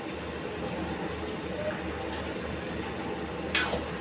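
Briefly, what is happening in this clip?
Gas range burner running on a high flame, a steady low rush, while a metal ladle stirs curry in a steel wok.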